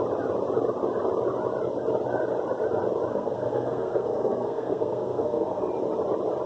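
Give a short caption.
A steady, even mechanical hum.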